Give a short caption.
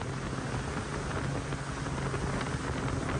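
Jet ski engine running at cruising speed, with wind rushing over the microphone.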